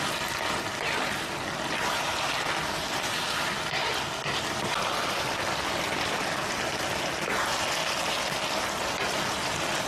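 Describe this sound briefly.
Diced Spam, fish cake and vegetables in a sticky soy-chilli sauce sizzling in a frying pan as they are stir-fried.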